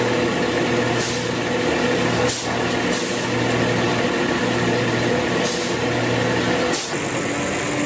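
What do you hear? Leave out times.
A BAOSUO YD-PL600S toilet roll rewinder line running: a steady machine hum with several tones.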